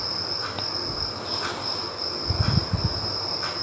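A faint, steady high-pitched tone hums in the background, with a few soft low bumps about two and a half seconds in.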